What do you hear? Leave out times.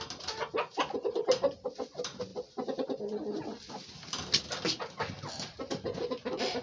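Several domestic chickens clucking continually in a hen house, a chorus of low calls with many short clicks and taps among them.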